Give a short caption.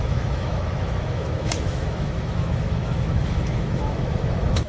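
Golf iron strikes on practice-range balls.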